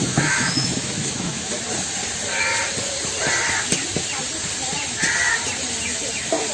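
A crow cawing four times, a second or two apart.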